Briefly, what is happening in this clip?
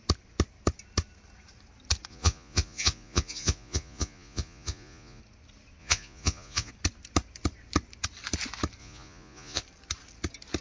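A small club hammer pounding chillies on a flat stone slab.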